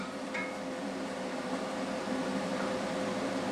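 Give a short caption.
Harbor Freight electric surface conditioning tool with a wire drum running.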